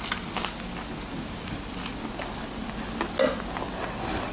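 A person chewing a bite of sliced meat with the mouth closed, with faint wet mouth clicks and one sharper click about three and a half seconds in.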